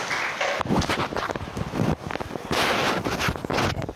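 Handling noise from a podium microphone: a run of irregular knocks and rubbing rushes as it is touched and moved. Before that, a haze of applause dies away in the first second.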